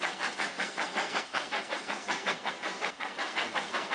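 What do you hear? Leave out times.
Steam locomotive working hard.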